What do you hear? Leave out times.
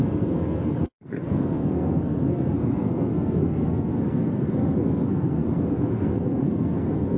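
Jet airliner cabin noise at cruise: the turbofan engines and rushing airflow make a steady, loud, low rush as heard from a window seat beside the engine.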